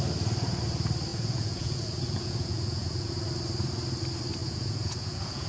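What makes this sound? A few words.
motorbike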